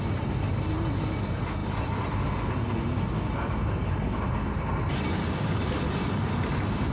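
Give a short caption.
Matheran narrow-gauge toy train running, heard from aboard a coach.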